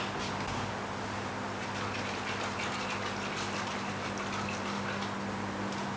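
A steady low hum under an even hiss, with a few sharp knocks: two about half a second in and one near the end.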